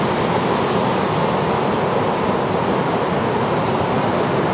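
Steady rushing of ocean surf: an even wash of noise with no single wave breaks or other events standing out.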